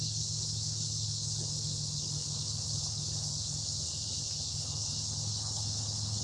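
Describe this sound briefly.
Steady high-pitched chorus of crickets and other insects at dusk.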